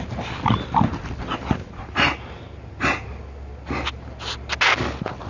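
English bulldog snorting and sniffing in a string of short, irregular puffs, the loudest about four and a half seconds in.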